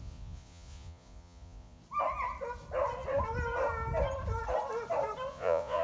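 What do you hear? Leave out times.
A pack of beagles baying together in a rapid chorus of short, overlapping barks.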